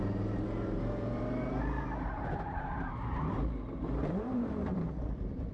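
Twin-turbo V10 Dodge Viper drift car's engine running and revving up and down while its rear tyres skid. A sharp bang comes near the end.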